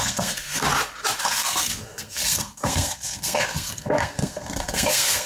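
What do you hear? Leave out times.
A scored sheet of craft paper being folded along its score lines and the creases pressed down by hand: irregular rustling and crackling strokes.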